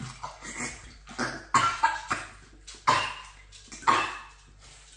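Short coughing and spluttering bursts from people eating with cheek retractors holding their mouths wide open. There are several sudden coughs; the loudest two come about three and four seconds in.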